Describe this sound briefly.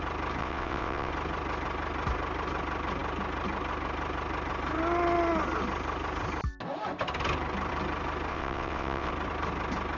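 Small motor of a DIY model tractor running steadily.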